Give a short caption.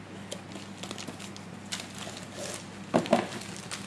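Irregular crinkling and crackling.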